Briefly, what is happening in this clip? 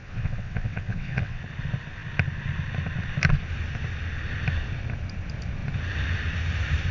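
Wind buffeting the microphone of a camera on a moving bike, with a steady road rumble and a few sharp knocks.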